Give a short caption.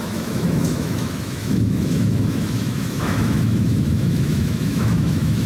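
Heavy rain falling during a thunderstorm, with thunder rumbling low and steady throughout.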